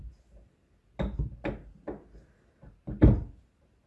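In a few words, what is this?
gearbox shaft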